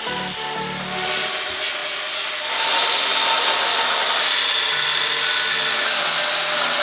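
Angle grinder cutting into the rusty steel frame of a truck chassis, a steady, loud grinding with a whine. A single sharp clank of a hammer hitting the concrete floor right at the start.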